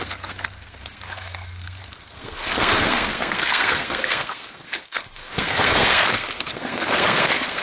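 Water sloshing and ice scraping as a cut block of lake ice is hauled up out of the hole with a hand tool. The noise comes in two rough surges, about two and a half seconds in and again about five and a half seconds in.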